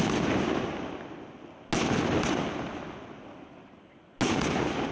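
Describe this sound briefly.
A 36-shot, 2-inch firework cake (C9012 'Red Square') firing.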